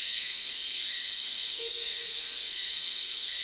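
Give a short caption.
Dense rainforest insect chorus, a steady high-pitched drone.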